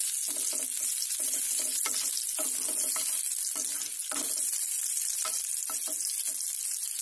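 Crushed garlic and fenugreek seeds sizzling in hot oil in a nonstick pan, stirred with a wooden spatula that clicks and scrapes against the pan again and again.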